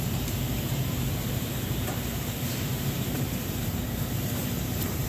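Steady low hum and rumble of machinery, with a droning pitch and no breaks.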